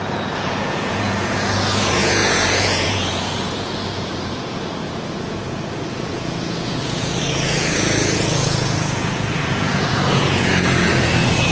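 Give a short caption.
Street traffic passing close by: motor scooters and cars driving past one after another, each pass swelling and fading, about six in all, over a steady low hum of engines.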